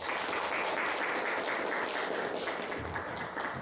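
Audience applauding, starting just after the beginning and easing slightly toward the end.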